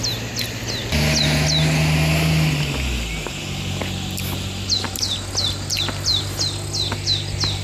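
A bird repeating a short, falling call, about two calls a second, pausing in the middle and coming thick again near the end. Under it runs a low steady hum that swells for a second or two about one and a half seconds in, with a few light ticks.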